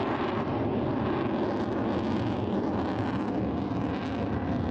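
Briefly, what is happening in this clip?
Lockheed Martin F-35 Lightning II's single F135 jet engine, loud, as the fighter flies past.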